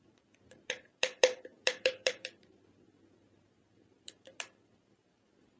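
Sharp light clicks and taps from a small plastic bottle being handled and tipped out over a glass bowl: a quick run of about seven clicks from about half a second in, then three more about four seconds in.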